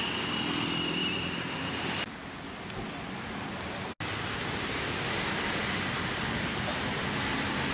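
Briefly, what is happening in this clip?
Steady road traffic noise, a continuous hiss and rumble from passing vehicles.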